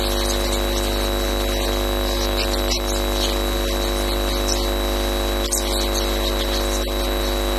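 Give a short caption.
Steady electrical hum made of several even, unchanging tones, with faint scattered ticks and clicks over it.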